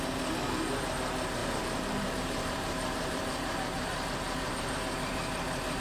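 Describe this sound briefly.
Heavy diesel machinery engine running steadily at a constant speed as the crane holds a suspended mini excavator.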